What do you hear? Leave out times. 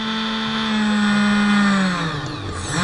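Small brushless outrunner motor spinning with a steady high whine.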